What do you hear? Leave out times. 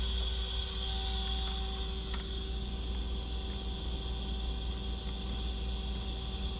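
Mazak 200MY CNC lathe running with a steady hum and whine while its live-tooling turret indexes to a new tool station.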